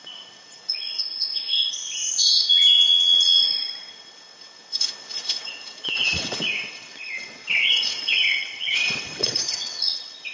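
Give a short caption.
Several small songbirds singing and calling outdoors, a busy run of short chirps and trills, with a few sharp knocks or taps among them. A faint steady high tone runs underneath.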